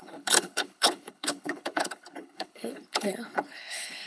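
Metal zipper foot clicking and rattling in quick, irregular taps against the snap-on presser-foot holder of a Singer Simple 3229 sewing machine as it is lined up to snap in.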